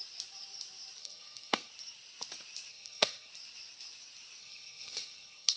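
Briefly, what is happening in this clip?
Machete (bolo) chopping into the trunk of a thin tree.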